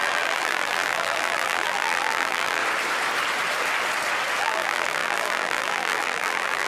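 A large audience applauding steadily in a hall.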